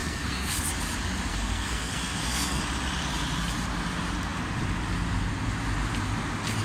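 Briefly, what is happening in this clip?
Steady hum of car traffic on a city street.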